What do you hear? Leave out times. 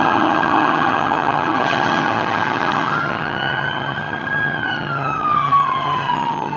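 Fire trucks responding under siren.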